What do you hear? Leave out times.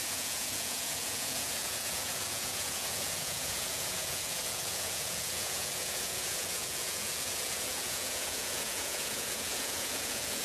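Garden waterfall pouring as a curtain of water into a pond, heard from the rock grotto behind it.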